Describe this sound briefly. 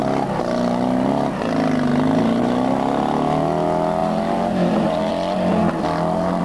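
Fiat 126p rally car's air-cooled two-cylinder engine revving hard under full throttle, its pitch climbing and dropping repeatedly as the car is driven through a loose-surface corner and away.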